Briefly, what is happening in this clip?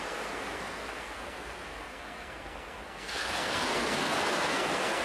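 Ocean surf: waves breaking and washing out, with three swells.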